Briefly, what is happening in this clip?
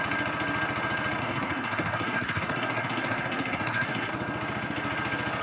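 The small engine of a homemade mini dump truck running at a standstill.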